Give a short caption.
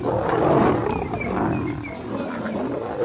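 Lions fighting: a nomad male lion and lionesses growling and roaring in an aggressive clash.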